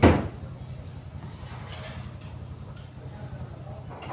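Two slurps of beef broth sipped from a small cup: a short, loud one just after the start and a softer one near the end.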